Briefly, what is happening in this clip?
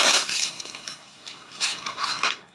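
Stiff diamond-painting canvas and its plastic cover film crackling and rustling as they are handled, in three bouts.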